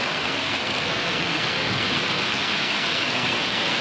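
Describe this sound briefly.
Model trains running on a layout's track, a steady rolling hiss that swells slightly as the long rake of coaches passes.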